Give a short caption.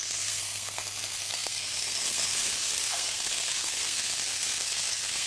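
Red mullet heads and bones frying in hot olive oil and butter in a pan, a steady sizzle. They are being seared hard to brown them for a stock.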